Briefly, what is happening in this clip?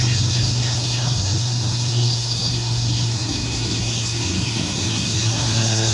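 Outdoor ambience.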